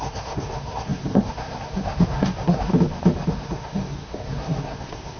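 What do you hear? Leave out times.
Pencil scratching on paper in quick, continuous back-and-forth shading strokes.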